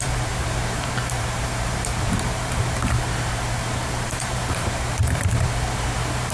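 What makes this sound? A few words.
computer keyboard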